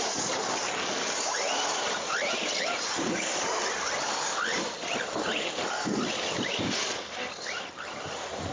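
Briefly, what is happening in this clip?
Radio-controlled model race cars running on the track, their small motors whining and rising and falling in pitch as they accelerate and brake, with scattered knocks.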